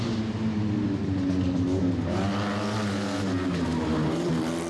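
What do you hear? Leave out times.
Fiat 126p rally car's air-cooled two-cylinder engine running at high revs, its pitch climbing and dropping back over and over as the car accelerates and lifts off through the bends.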